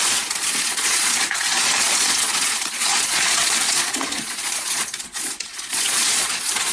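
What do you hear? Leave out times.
White plastic poly mailer bags crinkling and rustling as they are opened and handled, in an irregular run of crackles.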